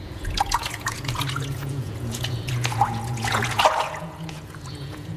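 Bathwater splashing and dripping in small irregular splashes, over a low steady hum.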